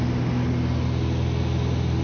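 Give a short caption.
The 1966 Cessna F172G's six-cylinder Continental O-300 engine and propeller droning steadily under power in flight, heard from inside the cabin.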